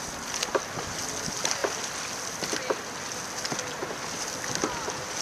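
Water rushing and lapping along the hull of a gliding dragon boat, its paddlers resting between strokes, with faint scattered knocks and clicks about once a second.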